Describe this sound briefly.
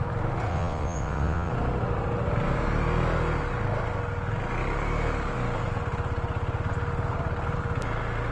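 KTM Duke 390's single-cylinder engine running at low speed over a rough dirt trail.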